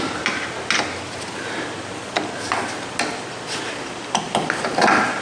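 Light, irregular metal clicks and taps of a screwdriver tip prying at a rust-seized wheel-bearing snap ring in a steering knuckle, a dozen or so, coming a little faster near the end.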